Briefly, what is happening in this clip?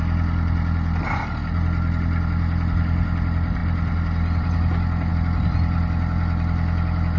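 New Holland EC35 mini excavator's diesel engine running steadily.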